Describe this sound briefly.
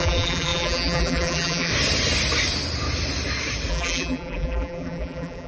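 Manifest freight train cars rolling past close by: a steady rumble of steel wheels on rail.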